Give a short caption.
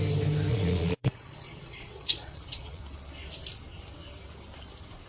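Sausage-filled lumpia deep-frying in hot vegetable oil in a wok: a steady sizzle with a few sharp pops from the oil.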